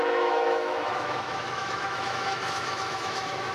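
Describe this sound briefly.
A BNSF diesel locomotive's air horn sounding a chord of several notes.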